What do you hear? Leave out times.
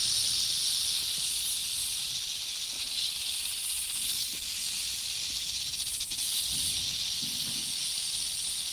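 Snake hissing: a continuous, steady high-pitched hiss.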